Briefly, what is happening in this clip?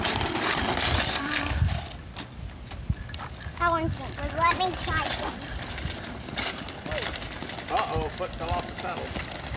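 Child's bicycle with training wheels rolling over asphalt.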